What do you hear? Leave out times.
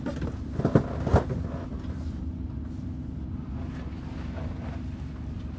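Steady low rumble of an ambulance's engine and road noise heard from inside the patient compartment.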